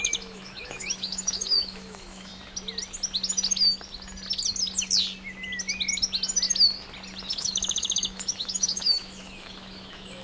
Dartington, Devon, UK - soundcamp2015dartington goldfinch